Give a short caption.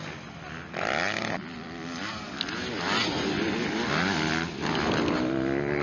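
Motocross dirt bike engines revving hard, the pitch rising and falling again and again as the riders open and close the throttle around the track and over the jumps.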